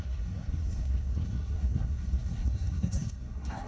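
Steady low rumble of a Class 395 Javelin electric train running on High Speed 1, with a few faint clicks near the end.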